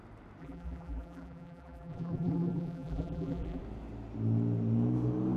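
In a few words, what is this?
vehicle engine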